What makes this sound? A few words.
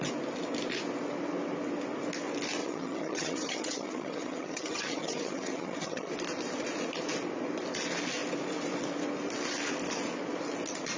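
plastic wrapping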